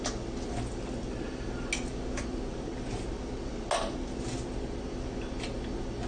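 Pieces of raw salmon set by hand into a mixing bowl: scattered soft taps and clicks against the bowl, with one sharper knock about three and a half seconds in, over a steady low hum.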